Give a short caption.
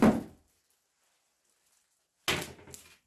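Cardboard box and plastic bag rustling as a heavy subwoofer is lifted out of its packaging.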